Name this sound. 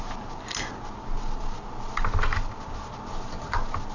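computer keyboard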